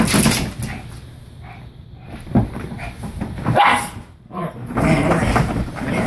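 Lhasa Apso barking in rough play: one short, sharp bark about four seconds in, between stretches of scuffling on the bedding.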